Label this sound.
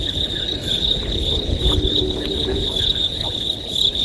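cricket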